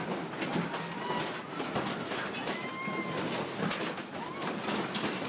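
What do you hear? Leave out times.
An office shaking in a major earthquake: a dense, continuous clatter of knocks and rattles from desks, partitions, monitors and loose objects, with thin creaking squeals rising and falling over it.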